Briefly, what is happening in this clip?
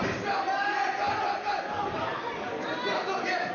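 A small fight crowd shouting and calling out over one another.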